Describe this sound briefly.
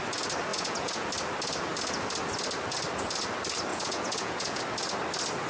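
Hummingbird calling.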